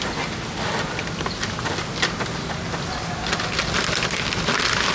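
Outdoor ambience: birds calling over a steady low hum, with a run of sharp clicks and crackling in the last couple of seconds, loudest about four and five seconds in.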